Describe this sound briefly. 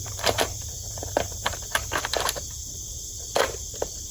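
Scattered short plastic clicks and knocks as the top cover of a Stihl MS 400 C chainsaw is fitted back on and its half-turn cover screws are worked.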